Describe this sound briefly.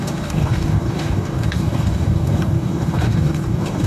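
Choppy reservoir water lapping and slopping against the side of a boat, with a few faint small knocks and a faint steady hum underneath.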